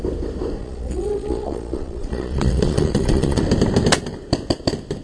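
Paintball markers firing: rapid sharp pops, several a second, starting about two and a half seconds in, with the loudest shot about four seconds in.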